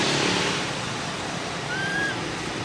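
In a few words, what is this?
vehicle engine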